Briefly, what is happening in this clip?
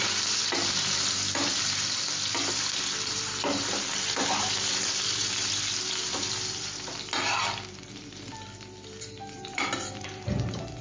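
Prawns frying in hot oil in a steel pan.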